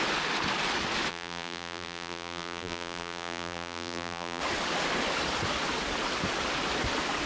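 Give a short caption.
A mountain stream rushing steadily.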